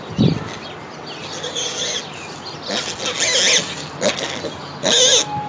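A Juliana mini piglet giving several short, high squeals, the loudest a little after four and a half seconds in.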